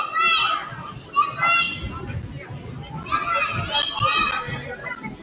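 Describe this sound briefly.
Young children shouting and calling out in high voices in a school gym, over the general talk of people on the floor.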